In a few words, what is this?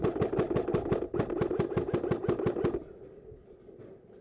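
airsoft gun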